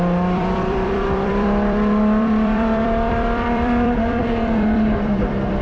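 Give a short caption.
Racing engine running hard.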